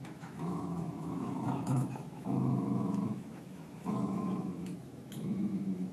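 Dogs growling in play during a tug-of-war over a rope toy, in four rough spells of up to a second and a half each. A brief sharp sound about two seconds in.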